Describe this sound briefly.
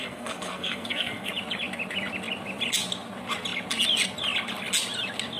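Budgerigars chattering in a steady stream of rapid chirps, with about five sharper, louder calls scattered through.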